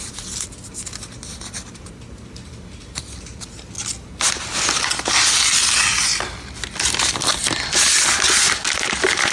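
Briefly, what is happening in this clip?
Paper crinkling, rustling and tearing as a handmade paper blind bag is opened and its folded paper contents are handled.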